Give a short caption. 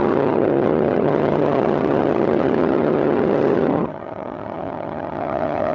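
V8 engines of a 1968 Ford Mustang fastback and Dodge Charger accelerating hard.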